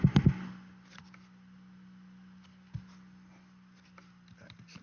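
Four sharp clicks in quick succession from a computer's keys and mouse during text editing, then a single softer click about two and a half seconds in, over a faint steady low hum.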